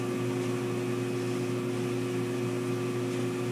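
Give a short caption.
Steady low electrical hum.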